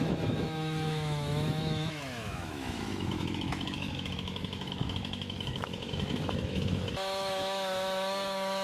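Stihl MS271 two-stroke chainsaw running at high revs, its pitch falling away as the throttle is let off about two seconds in. It runs lower and uneven for a few seconds, then is back at steady high revs near the end.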